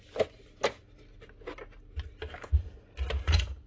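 Plastic parts of a Milwaukee M18CV cordless vacuum being handled and pulled apart: a string of sharp clicks and light knocks, with dull bumps from about two seconds in as the dust canister and housing are shifted about.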